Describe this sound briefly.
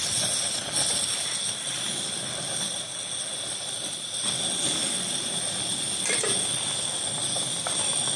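Steady hiss of an LPG gas burner running under an empty steel karahi as the pan heats.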